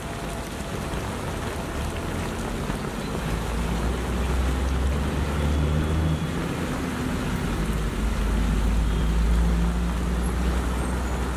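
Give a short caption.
Heavy rain pouring steadily onto a street.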